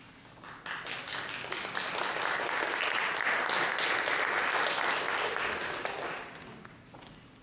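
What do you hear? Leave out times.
Theatre audience applauding.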